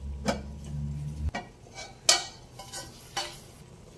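A ladle stirring thick beans in a clay pot, knocking and scraping against the pot several times, the loudest knock a little past two seconds in. A low hum runs under the first second and a half.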